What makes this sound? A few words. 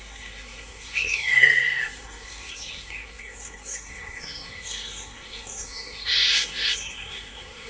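birds and hippos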